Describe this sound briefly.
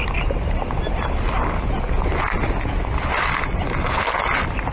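Footsteps through dry grass and reeds at the water's edge, with reed stems and leaves brushing and rustling as the walker pushes through.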